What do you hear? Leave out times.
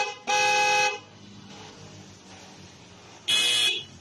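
Hella snail horns and disc horns for cars and motorcycles sounded in turn: four quick toots.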